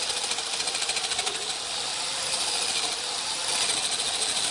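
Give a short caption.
Small wood lathe running steadily with a wooden cylinder spinning on it: a steady mechanical hiss with a faint wavering whine beneath.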